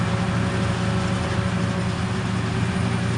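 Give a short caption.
Heavy diesel farm machinery running steadily under load, with a faint high whine above the deep engine drone.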